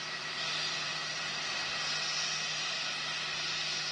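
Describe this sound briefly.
Airbus A320-232's IAE V2500 turbofan engines at taxi power: a steady jet whine over a broad hiss, with a constant low hum underneath.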